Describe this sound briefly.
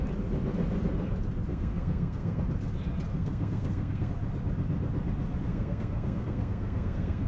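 JR West 223 series electric train running at speed, heard from inside the KuMoHa motor car. Under the steady running noise is a rhythmic pounding from a flat spot on a wheel.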